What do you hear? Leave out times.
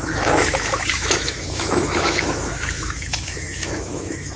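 Footsteps on wet river stones and in shallow water, with light sloshing.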